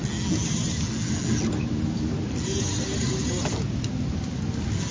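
Steady low rumble of wind and sea on a small open boat, with two stretches of higher water hiss from waves, one early and one about halfway through.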